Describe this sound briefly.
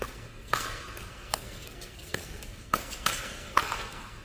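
Pickleball rally: many sharp pops of paddles striking the plastic ball and the ball bouncing on the hard court, some in quick runs, in a large indoor hall, with players' voices in between.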